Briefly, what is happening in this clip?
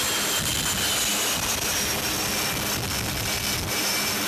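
Twin jet engines of an F/A-18 running at high power on a carrier deck.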